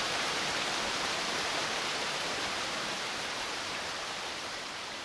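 Shallow rocky stream running over boulders, a steady rushing hiss of water that slowly fades out over the last couple of seconds.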